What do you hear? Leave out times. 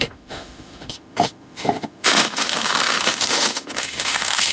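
Plastic wrapping and seasoning packets of a jumbo instant-ramen tray being torn open and crinkled, with flakes shaken out over the dry noodles.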